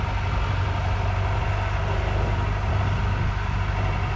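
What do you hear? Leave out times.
Engine of a long-tail boat running at cruising speed, a loud low steady hum with water rushing past the hull.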